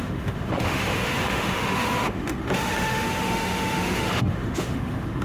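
Peugeot 2008's electric window motor whining twice, each run about a second and a half long, the second ending in a thud as the glass reaches its stop.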